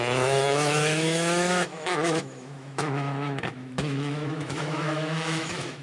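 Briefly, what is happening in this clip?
Rally car's engine at full throttle, revving up through the gears with a drop in pitch at each upshift.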